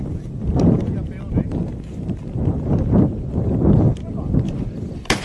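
Indistinct voices talking, then a single sharp shotgun shot near the end with a short echo after it.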